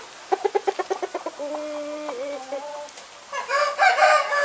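Rooster clucking in a quick run of about eight clucks a second, then a drawn-out call at a steady pitch. Near the end comes a louder, longer call.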